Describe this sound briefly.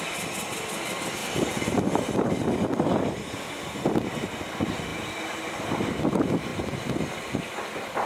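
Choshi Electric Railway 2000-series electric car pulling out of a station.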